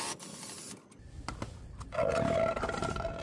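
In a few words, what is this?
cordless drill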